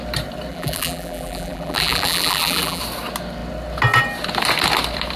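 Measuring cup scooping granulated sugar in a paper sugar bag: a grainy crunching rustle of sugar about one and a half seconds in, then a run of light clinks with a brief ring near the end.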